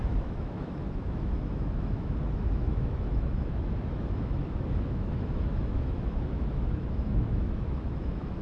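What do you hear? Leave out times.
Steady outdoor ambience made up mostly of a low, wavering rumble.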